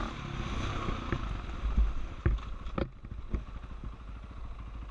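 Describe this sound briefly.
Dirt bike engine revving up and falling back again and again as it is ridden over a rough trail. Short knocks and rattles from the bike jolting over bumps run through it.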